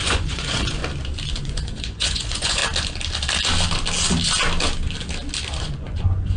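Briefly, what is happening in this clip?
Foil wrappers of Panini Select Football card packs crinkling and tearing as hands rip them open and peel them apart: a run of sharp crackles with short lulls.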